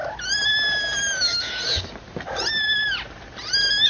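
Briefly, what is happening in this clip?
Snowshoe Siamese kittens, about two weeks old, mewing.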